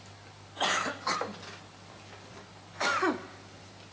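A person coughing and clearing their throat: a double cough about a second in and another near three seconds, the last trailing off with a falling voice.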